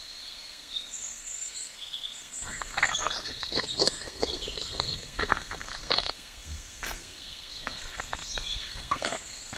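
Small birds chirping, with a run of short clicks and knocks starting about two and a half seconds in.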